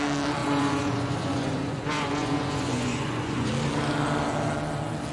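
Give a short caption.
Ferrari Formula One car engines revving in the pit lane, the pitch climbing and falling again and again with several engines overlapping.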